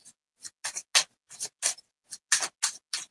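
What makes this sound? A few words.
playing cards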